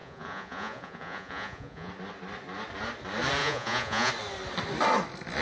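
Tuned two-stroke MBK Booster scooter engine with a Polini kit, revving up and down as it approaches and growing louder. About five seconds in comes a sharp high rev as the scooter is pulled up onto its back wheel.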